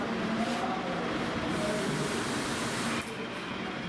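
Indistinct chatter of several overlapping voices over a steady noisy background, with no one voice standing out.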